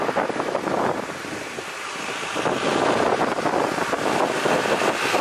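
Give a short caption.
Road traffic: cars and a three-wheeler moving slowly and idling, with wind on the microphone.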